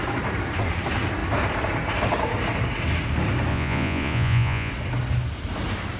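Staged earthquake special effect: a loud, continuous rumbling and rattling, like a train rolling through, with no sharp crashes.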